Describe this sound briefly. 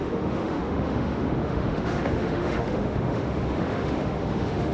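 Fast river current rushing past close by, a steady wash with wind on the microphone.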